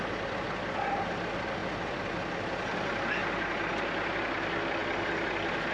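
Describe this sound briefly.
Diesel engine idling, a steady low drone with no change in level.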